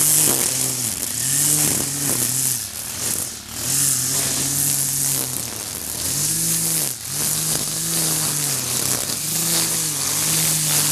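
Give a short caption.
Stihl KM 130 string trimmer's small 4-MIX engine revving up and down over and over as its spinning line cuts grass around a tree trunk, with a steady high hiss from the line.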